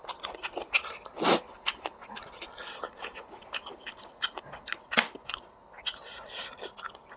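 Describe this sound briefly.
A person chewing and biting close to the microphone while eating chicken curry with rice.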